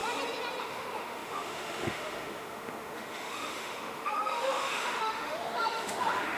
Staré Mesto, Slovenská republika - let the children play!
children's playground in the inner yard